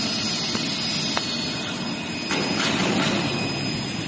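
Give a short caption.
Steady machinery noise, a constant dull din with a faint high-pitched whine.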